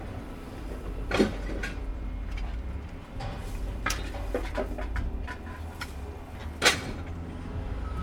neoscenes: dumping a load of stuff